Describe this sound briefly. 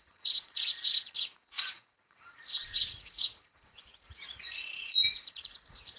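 Belding's ground squirrels squeaking.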